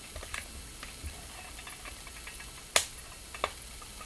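Umarex XBG CO2 BB pistol's trigger mechanism clicking faintly as the long trigger is slowly pulled back with no CO2 loaded. There is one sharper click about two and a half seconds in and a lighter one shortly after.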